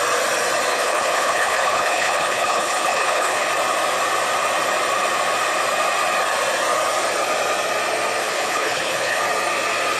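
Handheld hair dryer blowing steadily, pushing wet acrylic pour paint outward into a bloom across the canvas.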